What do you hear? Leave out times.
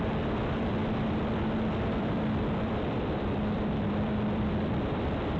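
Engine and propeller of a radio-controlled Sukhoi Su-26 aerobatic model, heard from a camera mounted on the plane: a loud, continuous rush of engine and airflow noise.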